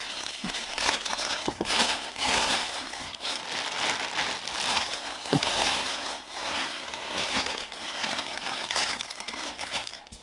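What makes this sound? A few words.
plastic bag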